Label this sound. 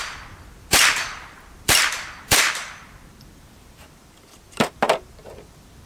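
rifle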